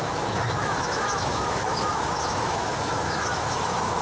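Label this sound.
crow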